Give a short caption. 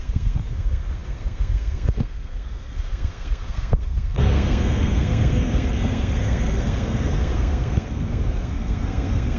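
Outdoor city street noise with a heavy low rumble of wind buffeting the camera microphone, and traffic underneath.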